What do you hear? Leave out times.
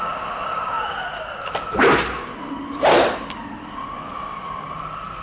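A wailing siren, its pitch rising and falling slowly.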